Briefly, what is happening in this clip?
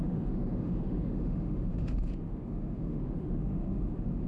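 Steady low rumble of a car driving at a constant speed, tyre and engine noise heard from inside the cabin.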